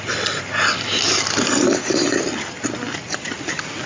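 People chewing crisp star fruit, with mouth sounds and a few short clicks. A light clink of a steel bowl comes near the end as a slice is dipped into it.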